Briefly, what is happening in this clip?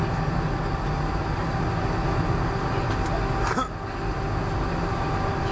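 Cabin noise of a BAe Avro RJ100 airliner on its landing roll: a steady low rumble from the wheels and airframe.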